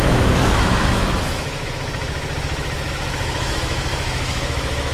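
Honda XR150L's single-cylinder engine running at low speed, a steady rapid putter. Busier traffic noise lies under it for the first couple of seconds.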